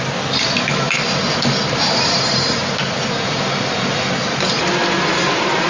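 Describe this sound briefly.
Spinach and lentil pakoras sizzling as they shallow-fry in oil in a nonstick pan, with a plastic spatula scraping and tapping against the pan as they are turned and lifted out.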